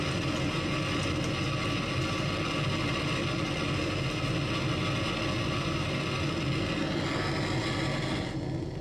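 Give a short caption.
Gas hand torch burning steadily as its flame heats the copper fittings of a shower valve for soldering.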